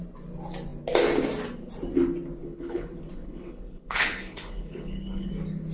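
Crisp fried pani puri shells crunching: one crunched in the mouth about half a second in, and another cracked open with the fingers a little past the middle, with smaller crackles between.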